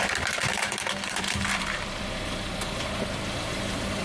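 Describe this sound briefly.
Hard plastic toys and building bricks cracking and snapping as a car tyre rolls over them, in several bouts of dense crunching. A steady low hum runs underneath between the bouts.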